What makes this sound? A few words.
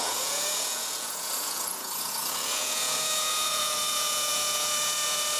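drill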